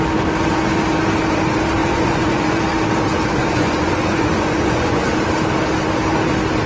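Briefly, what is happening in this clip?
Rice combine harvester's engine running steadily, a continuous drone with a constant hum.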